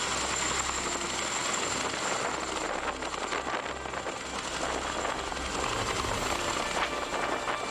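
Boeing CH-47 Chinook tandem-rotor, twin-turbine helicopter hovering and landing close by: steady rotor and engine noise with the rush of its downwash.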